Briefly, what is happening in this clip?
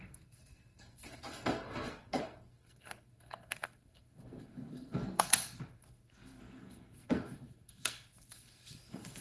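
Fingers fitting DDR4 SODIMM memory modules into a laptop's memory slots: scattered small clicks, taps and scrapes of plastic and metal parts.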